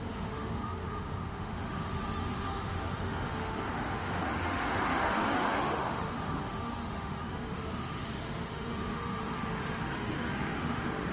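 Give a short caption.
Jet engines of a Boeing 757-224 on final approach: a steady jet rumble with faint whine tones that grows gradually louder as the airliner nears.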